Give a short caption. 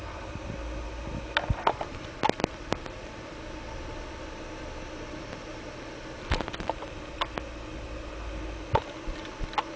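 Diamond DA-20 Eclipse's four-cylinder piston engine and propeller droning steadily, heard inside the small cockpit.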